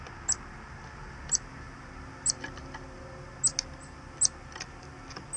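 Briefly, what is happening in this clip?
Black-capped chickadee calling.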